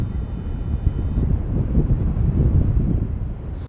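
Wind buffeting the microphone in flight, a gusty low rumble. A few faint steady high tones sound over it for the first second and a half, and the sound drops out briefly just before the end.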